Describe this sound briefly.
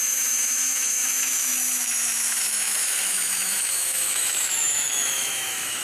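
Elmer Verburg #12 model steam turbine running on live steam.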